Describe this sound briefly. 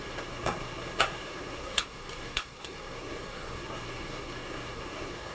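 Sharp metal clanks and clicks of a stovetop waffle iron being handled and set down on a gas stove's burner grate.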